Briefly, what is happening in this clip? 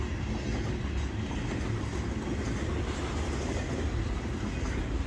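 Double-stack container train's steel wheels rolling past close by: a steady loud rumble with a repeating clickety-clack as the well-car wheels cross rail joints.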